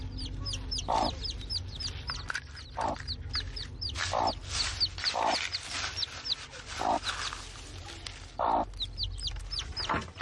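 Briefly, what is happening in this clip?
Newly hatched chicks peeping rapidly in short, high, falling cheeps.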